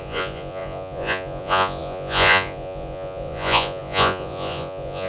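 A linnet × canary hybrid hopping between the perches of a small wire cage, its feet and wings giving a few scattered light taps and rustles, the loudest a little before the middle, over a faint steady hum.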